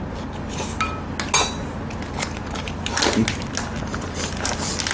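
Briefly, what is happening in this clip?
Tableware clattering.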